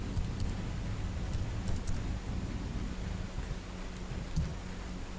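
A few scattered keystrokes on a computer keyboard as numbers are typed in, over a steady low background hum.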